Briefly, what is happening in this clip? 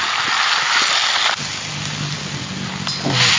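Wild spiny amaranth leaves sizzling as they stir-fry in a pan over a wood fire.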